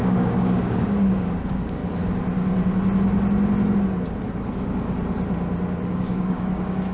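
Solaris Urbino 12 city bus heard from inside the cabin while riding: its engine and drivetrain drone steadily, with a humming tone that eases and gets quieter about four seconds in.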